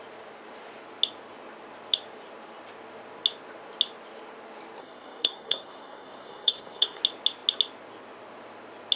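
Geiger counter clicking at random intervals, about thirteen clicks in ten seconds with a quick run of clicks past the middle, each click a detected radiation count. The rate matches the rain sample's average of about 85 counts per minute, more than twice the indoor background.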